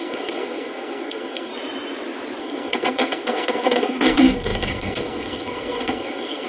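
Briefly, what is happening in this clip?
Light clicks and clinks of steel parts handled as a clamp-style knurling tool is fitted onto a lathe quick-change tool holder.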